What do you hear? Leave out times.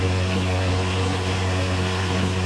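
Hino 500 truck's diesel engine running under load as the loaded truck climbs uphill, a steady low drone that grows a little louder as it draws near.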